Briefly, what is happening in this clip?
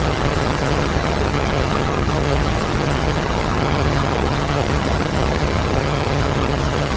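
Steady outdoor traffic noise with a low rumble that swells briefly a few times.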